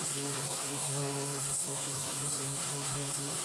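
Electrically driven Protem BB pipe bevelling machine running as its rotating tool head machines the end of a thick-walled steel pipe. It is a steady hum with a hiss over it.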